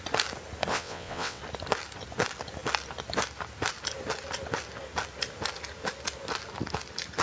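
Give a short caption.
Close-miked chewing of a frozen passionfruit coated in black and white sesame seeds: a fast, irregular run of crisp crunches and crackles.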